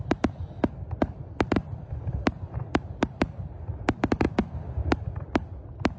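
Aerial fireworks display: a rapid, irregular string of sharp bangs as shells and cake tubes fire and burst, several a second, over a continuous low rumble.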